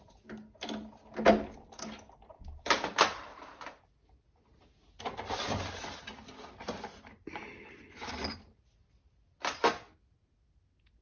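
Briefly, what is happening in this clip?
Hand brushing aluminium drilling chips off a drill press table, the chips rattling and clinking down onto the metal base in several separate bursts.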